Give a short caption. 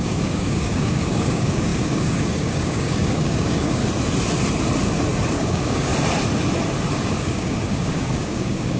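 Sea waves surging and washing against the shore in a steady deep rumble of surf.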